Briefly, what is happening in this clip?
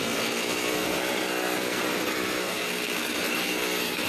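A chainsaw in a Granberg Alaskan chainsaw mill runs at full throttle, ripping a mulberry log into slabs.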